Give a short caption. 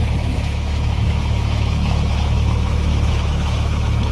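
Motorboat engine running steadily at low speed: a constant low hum with the rush of water beneath it.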